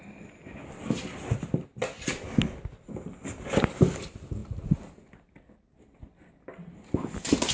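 Scuffling in a cardboard box as a Staffordshire bull terrier and a Bengal kitten play-fight inside it: irregular knocks, scratches and rustles against the cardboard, coming in bunches with short lulls between.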